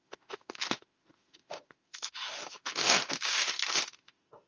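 Packaging of a diamond painting kit rustling and crinkling as it is handled: a few short crackles, then a denser stretch of crinkling starting about two seconds in and lasting about two seconds.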